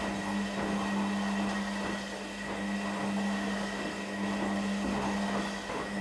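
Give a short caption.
Beko WKB 61022 front-loading washing machine in its wash phase: the drum motor runs with a steady hum while the laundry and water slosh and tumble in the drum.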